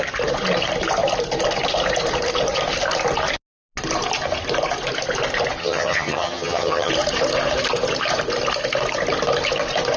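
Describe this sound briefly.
A small fountain's water column splashing steadily into a water-filled basin, a continuous splashing and trickling.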